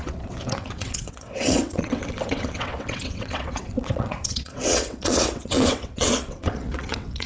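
Close-miked wet eating sounds: chewing and smacking with many small clicks, and five louder bursts, one about one and a half seconds in and four in quick succession in the second half.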